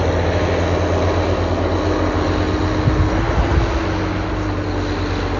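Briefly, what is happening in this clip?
New Holland tractor's diesel engine working steadily as it drives over a corn silage pile, packing it down; its note rises and dips a little with the load.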